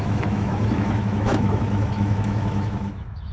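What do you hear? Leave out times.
An old American convertible's engine running steadily at low revs as the car rolls in and sits, with a low rumble and a few faint clicks.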